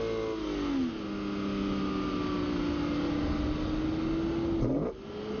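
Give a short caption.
BMW E46 M3's S54 straight-six engine revving hard and falling again many times while the car drifts on snow, with brief sudden drops where the throttle is lifted.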